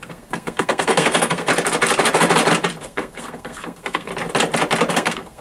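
Coins or other debris rattling inside a front-load washer's drain-pump filter housing as the stuck plastic filter cap is jiggled back and forth: a rapid, continuous clatter of small hard clicks that eases briefly about halfway through. Debris trapped in the filter is jamming it in place.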